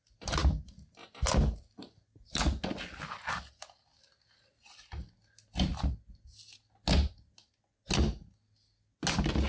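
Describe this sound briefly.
Clear slime mixed with bronze eyeshadow being kneaded, squeezed and stretched by hand, giving wet crackling and sharp popping as air pockets in it burst.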